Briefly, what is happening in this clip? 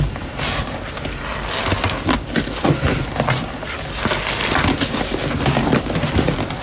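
A sponge loaded with thick Soft Scrub cleanser paste being squeezed and scrubbed, giving irregular wet squelches and squishes.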